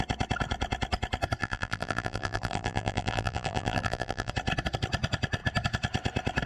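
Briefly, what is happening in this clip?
BR45 hydraulic jackhammer hammering underwater in a rapid, steady stream of blows as it chips concrete.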